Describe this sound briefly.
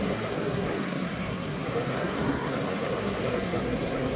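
Radio-controlled model wheel loader driving back and forth over sand.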